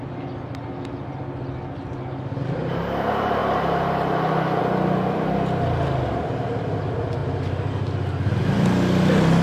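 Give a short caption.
JR West 103 series electric train standing with a steady hum.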